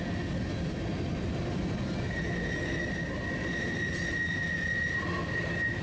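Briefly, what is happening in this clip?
Freight train of covered hopper cars rolling past close by: a steady, loud rumble of wheels on rail, with a high-pitched wheel squeal that comes and goes several times.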